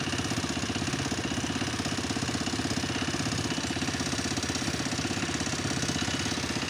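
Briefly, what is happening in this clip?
Small motorcycle engine running steadily at low speed, close to the microphone, with a fast even pulsing.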